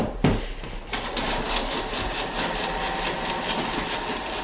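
Printer running as it prints a sheet of transfer paper: a steady mechanical clatter of fast, even ticks that starts about a second in, after a couple of brief knocks.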